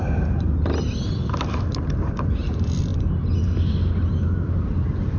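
Spinning reel being wound against a hooked bream, with scattered sharp clicks and short creaks over a steady low hum.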